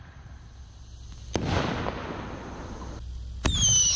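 Fireworks going off: a sharp bang about one and a half seconds in, followed by crackling, then near the end another bang with a shrill whistle of several tones, falling slightly in pitch.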